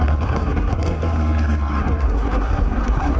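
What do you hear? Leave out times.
A racing kart's engine running at speed on track, heard from a camera mounted on the kart, over a steady deep rumble.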